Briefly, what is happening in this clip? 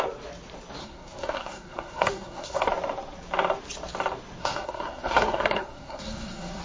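Buffet dining-room clatter: tableware and stainless serving tongs clinking in short, irregular bursts.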